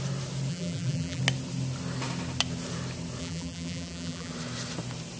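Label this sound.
seal installation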